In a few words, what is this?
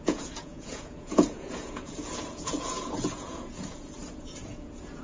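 spoon and bowl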